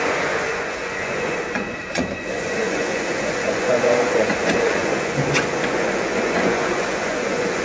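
Steady background hum with faint voices, and a few light clicks as the door's wiring and fittings are handled, about two and five and a half seconds in.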